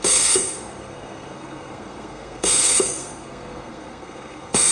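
Desktop jewelry laser welder firing at a gold ring: three short bursts of hiss, each starting and ending with a sharp click, about two seconds apart, over the steady hum of the machine's cooling fan.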